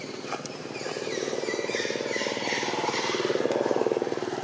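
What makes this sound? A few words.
motorcycle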